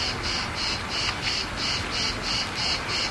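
Insects chirping in an even, steady rhythm, about three high-pitched chirps a second, cricket-like, with a couple of faint clicks.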